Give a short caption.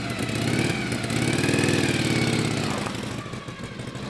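A 1963 Harley-Davidson Panhead's V-twin engine idling steadily.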